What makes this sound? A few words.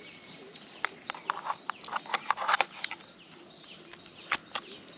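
drone controller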